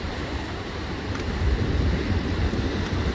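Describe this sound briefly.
Surf washing onto a beach in slow swells, with wind rumbling on the microphone.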